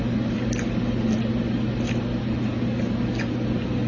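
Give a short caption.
A steady low hum with a pitched drone, with a few brief clicks and rustles from a person eating finger food by hand.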